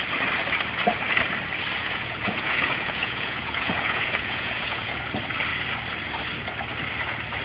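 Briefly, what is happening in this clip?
Crushed stone sliding and rattling out of a truck bed as a worker drags it down with a shovel.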